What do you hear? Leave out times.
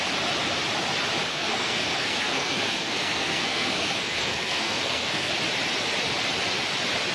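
Waterfall cascading down a steep rock face, heard up close: a loud, steady rush of falling water.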